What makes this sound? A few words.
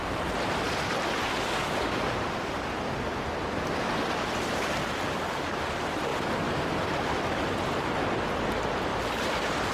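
sea waves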